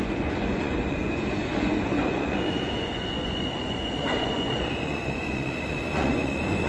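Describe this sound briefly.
R160 subway train pulling into the station, its wheels squealing with a high, steady tone over the rumble of the cars.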